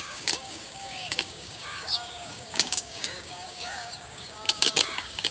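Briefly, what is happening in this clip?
Birds calling in the open: a scatter of short chirps and calls overlapping one another.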